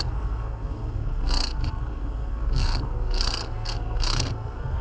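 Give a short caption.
A car driving in heavy rain, heard from inside the cabin: a steady low rumble.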